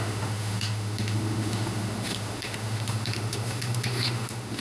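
Irregular light clicks and taps of small parts of a tractor fuel shut-off valve being handled and fitted together by hand, over a steady low hum.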